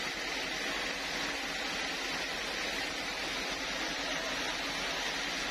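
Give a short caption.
Band sawmill running with a steady, even noise and a faint high whine.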